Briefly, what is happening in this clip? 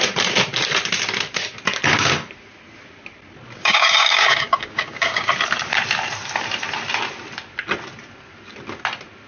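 Clear plastic airtight food canisters with snap-lock lids being handled, with scattered sharp clicks and knocks as lids are opened and containers are set down. Later come two longer rattling stretches as peanuts are poured into a canister from a crinkly plastic snack bag.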